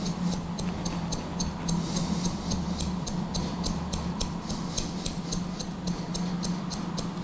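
Haircutting scissors snipping through hair, a quick, even run of small crisp snips, about four a second.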